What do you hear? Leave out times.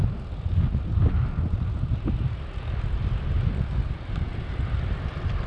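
Wind buffeting the microphone of a bicycle-mounted camera while riding, a steady low rumble.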